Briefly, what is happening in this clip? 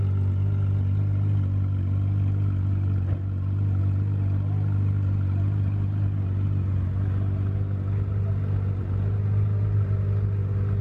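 Porsche 911 GT3 RS (997 Mk1) 3.6-litre flat-six running at idle at the exhaust.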